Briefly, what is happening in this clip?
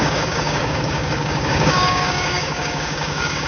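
Homemade bandsaw mill running steadily while its blade rips a dry acacia plank lengthwise, a constant machine hum under the cutting noise.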